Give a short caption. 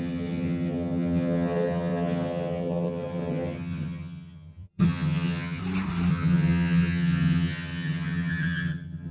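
Cars revving hard and holding high revs through wheelspin burnouts and donuts on wet tarmac, the engine pitch swinging up and down as the throttle is worked.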